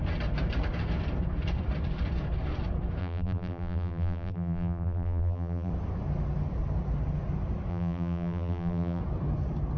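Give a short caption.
Automatic tunnel car wash heard from inside the car: a steady rumble of machinery and spraying water.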